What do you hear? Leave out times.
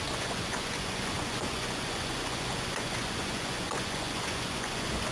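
Mora knife whittling a strip of wood: scattered small cutting clicks over a steady hiss.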